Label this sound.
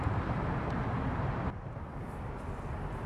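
traffic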